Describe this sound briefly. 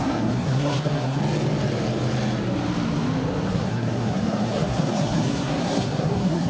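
Big-block DIRTcar modified race cars running on the track, a loud steady engine din with pitch rising and falling as cars pass.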